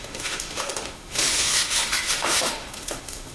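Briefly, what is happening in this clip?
Foam model-airplane parts and ducted-fan units being handled and pressed together.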